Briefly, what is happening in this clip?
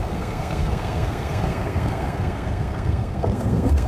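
A 2023 GMC Sierra Denali pickup rolling slowly over gravel, heard from beside a wheel: steady tyre and road rumble with a few short knocks now and then. The owner suspects the knocks come from the rear leaf springs, which have a gap between the leaves and may be shifting.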